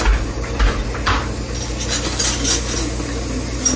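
Three soft knocks about half a second apart, then faint kitchen handling noise, as a plastic bottle and utensils are handled over a pan.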